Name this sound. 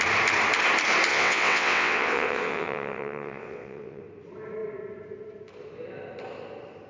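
badminton racket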